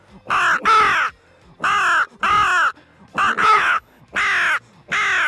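Nasty Crow mouth-blown crow call imitating a hooded crow: about eight short caws in quick succession, each falling in pitch at its end. It is sounded as an excitement call, with more crow put into each note.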